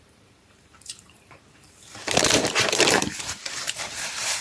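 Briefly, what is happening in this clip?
Close-up eating sounds of a meal of chicken and rice eaten by hand: small, scattered smacks and clicks of chewing and fingers in rice.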